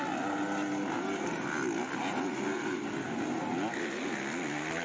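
Several motocross bikes racing on a dirt track, their engines revving up and down in overlapping rising and falling pitches.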